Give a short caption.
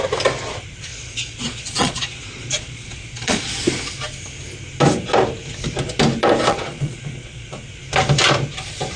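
Irregular light knocks, clicks and scrapes as a motherboard is shifted about inside a PC case, its edge and ports rubbing against the metal I/O shield and case while it is lined up over the standoffs.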